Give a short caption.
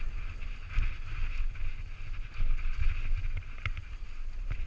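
Propain Tyee enduro mountain bike riding fast downhill over a leaf-covered trail, heard from a helmet-mounted camera: wind buffets the microphone in a gusty rumble while the tyres hiss through dry leaves and the bike clatters over bumps in short knocks.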